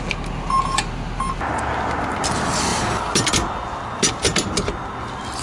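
Gas station fuel pump being worked by hand: two short beeps, then a steady whir comes on about one and a half seconds in as the pump starts. Several sharp clicks and knocks follow as the nozzle is lifted out and handled.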